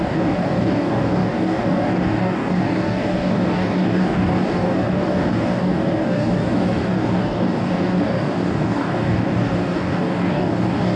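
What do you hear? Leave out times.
Diesel towboat's engines running steadily in the lock, a constant drone that does not change in pitch.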